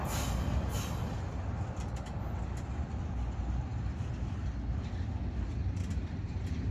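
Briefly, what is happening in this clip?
Double-stack intermodal freight train rolling past: a steady low rumble of steel wheels on the rails.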